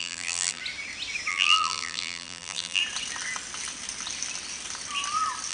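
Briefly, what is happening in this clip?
Forest birds calling and chirping.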